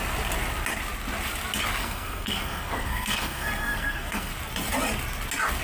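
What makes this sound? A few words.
frying pan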